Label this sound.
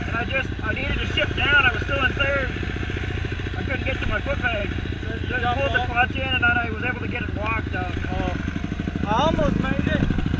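dirt bike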